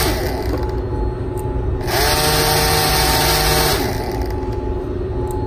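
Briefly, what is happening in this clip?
Small DC motor with a propeller whirring in short runs, switched on and off by pressing and releasing a normally open limit switch. Each run spins up and winds down.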